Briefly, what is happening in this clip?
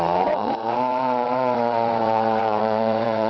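Mini quad bike's small engine running as it comes up close and passes, its revs rising and falling.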